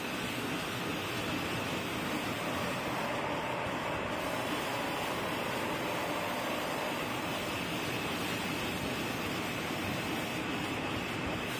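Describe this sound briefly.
Fully servo-driven high-speed V-fold tissue wrapping machine running steadily at its set speed of 150 packs a minute: a loud, continuous mechanical noise with a faint steady high whine.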